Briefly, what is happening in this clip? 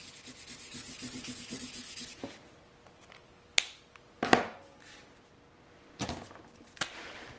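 An alcohol-based marker scribbles back and forth across paper, colouring in a large area in dense stretches with short pauses.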